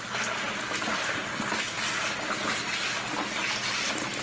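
Kitchen faucet running into a plastic bowl of sticky rice, a steady stream of water with small splashes as a hand swishes the grains to rinse them.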